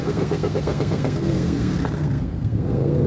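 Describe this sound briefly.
Several cruiser motorcycle engines running together and being revved again and again, their pitch rising and falling over a constant rumble.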